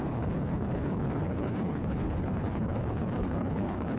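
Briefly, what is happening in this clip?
Motor yacht under way, its twin MAN twelve-cylinder twin-turbo diesel engines giving a steady low rumble under a rushing noise of wind and water.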